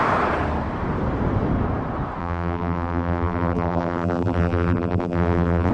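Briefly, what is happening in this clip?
Motorway traffic: a continuous rush of tyres on tarmac and engines from passing cars and heavy lorries, swelling and easing as groups of vehicles go by.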